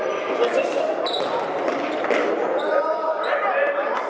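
Indoor youth football in a large sports hall: children and spectators shouting and calling over one another, with the ball thudding as it is kicked and bounces on the hall floor.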